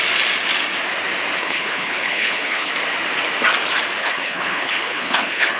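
Steady hiss of a garden hose spraying water, with a few brief, sharp spatters around the middle and late part as the dog leaps into the spray.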